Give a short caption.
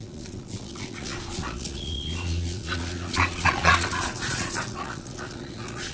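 Siberian huskies panting as they play, faint.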